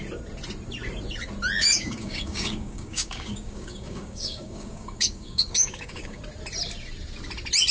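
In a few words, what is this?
parrots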